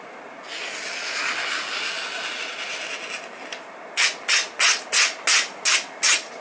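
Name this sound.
knife cutting paper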